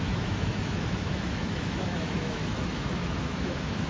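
Steady hiss of a rainy street outdoors, with faint voices in the background.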